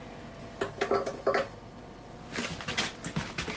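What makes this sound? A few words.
kitchen handling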